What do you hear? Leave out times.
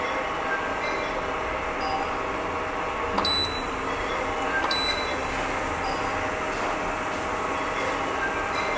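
Induction cooker running under a steel pan of water as it heats: a steady faint hum with scattered brief high pings.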